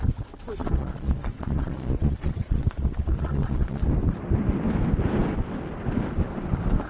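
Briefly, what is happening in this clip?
Mountain bike clattering and rattling over a rough, stony dirt trail at speed, with tyres crunching on dirt and stones in a dense run of irregular knocks. Wind buffets the microphone, giving a low rumble underneath.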